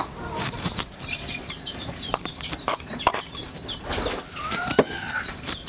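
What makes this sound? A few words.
cleaver chopping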